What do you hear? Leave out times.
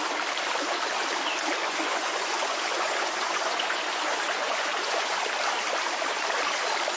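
Waterfall spilling in many thin streams over rock, a steady rushing of water.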